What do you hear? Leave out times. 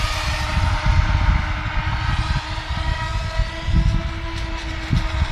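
Electric drive motor of a homemade RC trimaran running on a 4S LiPo: a steady high whine with several overtones that shifts pitch slightly and grows brighter as the boat passes close.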